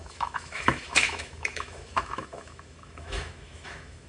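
Small plastic toy figures and their boxes being handled: scattered light clicks and rustles, the loudest about a second in.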